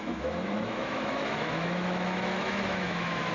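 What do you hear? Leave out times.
Small off-road 4x4's engine revving under load as it climbs out of a deep snow-and-mud rut, its pitch rising, holding and easing off several times.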